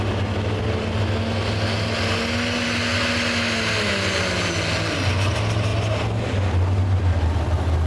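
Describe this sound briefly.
Cummins diesel engine of a Dodge Ram pulling truck running hard under load as it drags the pulling sled, a loud steady low drone.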